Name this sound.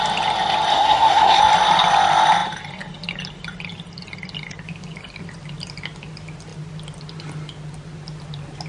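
toy coffee machine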